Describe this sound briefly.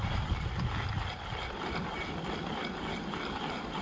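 Stainless-steel hand-crank coffee grinder grinding coffee beans: a continuous crunching, rasping grind of the burrs as the crank is turned.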